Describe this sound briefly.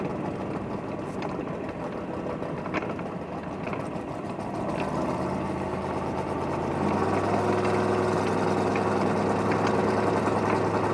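Gasser drag car's engine running at low revs as the car drives slowly, heard from inside the car, with a dense rapid ticking clatter.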